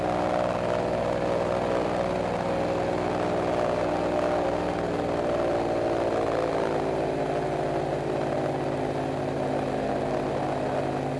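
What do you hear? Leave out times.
Airboat's engine and air propeller running under way, with a steady pitched drone.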